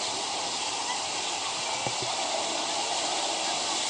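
Water jets of a ground-level interactive fountain spraying up and splashing back onto wet paving: a steady rush of falling water.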